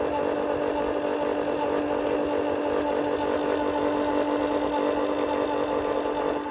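Detroit Diesel 8V92 turbo two-stroke V8 diesel running steadily at idle, driving the air brake compressor as it builds system air pressure. Part of the sound drops away near the end.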